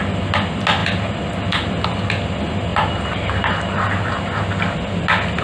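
A steel spoon stirring thick green chutney and curd in a bowl, clinking sharply against the bowl's side at irregular moments, about seven times, over a faint steady low hum.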